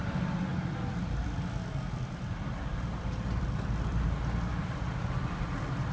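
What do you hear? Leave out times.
Unimog U1300L's diesel engine running under load as the truck pushes a snow plow, its pitch rising and falling as engine speed changes.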